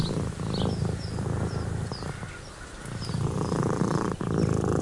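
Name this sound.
cat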